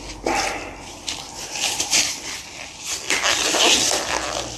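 Blue disposable gloves rustling and crinkling as they are handled and pulled apart, in irregular soft scrapes with a couple of sharper clicks in the second half.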